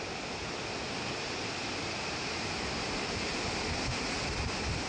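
Wind in the woodland, a steady rustling hiss of leaves and undergrowth that slowly grows louder. A few low bumps of wind on the microphone come in its second half.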